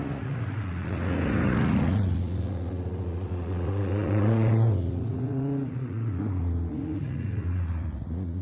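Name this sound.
sports car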